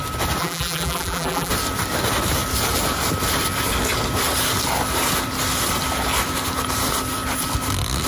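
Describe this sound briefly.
Shop rag rustling and wiping around an oily engine part.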